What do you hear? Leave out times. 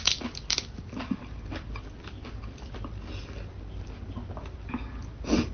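Close-miked chewing and crunching of a mouthful of Thai cucumber salad, a run of small crisp crunches with louder bursts now and then.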